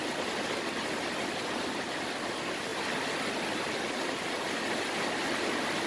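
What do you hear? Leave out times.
Heavy thunderstorm rain pouring down steadily, an even hiss with no thunder claps.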